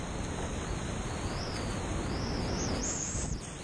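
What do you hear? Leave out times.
Loud, steady rush of whitewater river rapids around a kayak, with wind and water noise on the camera microphone.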